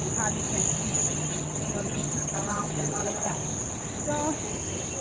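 Steady high-pitched insect chorus at dusk, with faint distant voices now and then.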